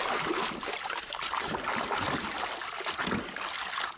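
Water splashing and sloshing in a basin as a hand swishes and scrubs a muddy toy tanker truck under the surface to wash it, with many quick splashes and dribbling water.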